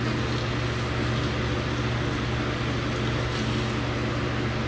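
Steady low hum of a range hood exhaust fan, with faint sizzling and an occasional small crackle from squid laid on a hot stovetop grill pan.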